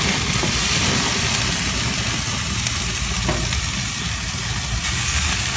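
Steak and chicken drumsticks sizzling on a grill: a steady hiss with a few faint pops.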